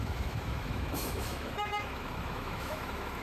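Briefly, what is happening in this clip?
Mack rear-loader garbage truck.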